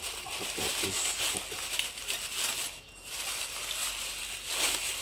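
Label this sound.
plastic bag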